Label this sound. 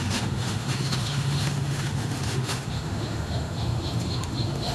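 chirping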